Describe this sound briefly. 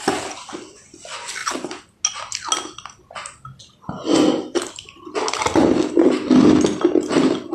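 Close-miked eating sounds: wet slurping, sucking and chewing of spoonfuls of a green liquid dessert with soft blue balls, in irregular bursts with short pauses.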